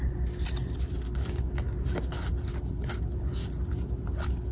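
Trading cards being flipped through by hand: faint, scattered clicks and slides of stiff card stock against each other, over a low steady hum.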